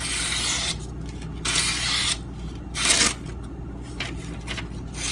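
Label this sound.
knife blade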